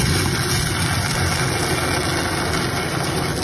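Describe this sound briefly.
Appam batter frying in oil in the cups of an appam pan on a gas stove: a steady, even sizzle.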